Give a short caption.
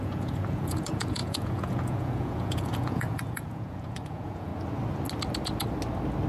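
Cats eating from a bowl, crunching their food.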